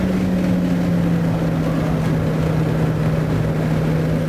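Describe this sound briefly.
Car engine heard from inside the cabin while lapping a racetrack, its note falling and rising with throttle and gear changes over steady road and wind noise.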